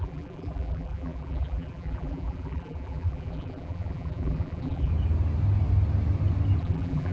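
Outdoor ambience: a steady low rumble that grows louder about halfway through, with a few faint bird chirps above it.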